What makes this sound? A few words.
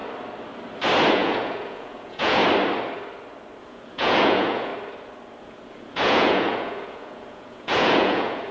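pistol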